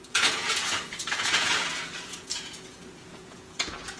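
Metal baking sheet pushed into the oven, scraping over the wire rack, then the oven door shutting with a short knock near the end.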